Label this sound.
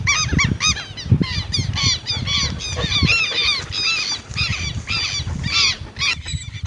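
bird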